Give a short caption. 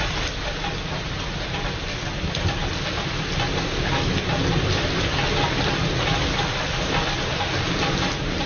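Steady rain falling on leaves and puddles.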